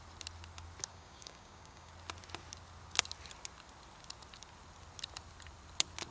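Campfire crackling: sparse sharp pops and snaps at irregular intervals, a couple of them louder than the rest.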